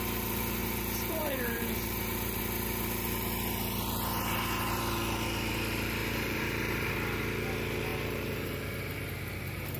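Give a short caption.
Steady hum of a generator engine, such as food trucks run, holding one even speed throughout, with indistinct crowd chatter over it.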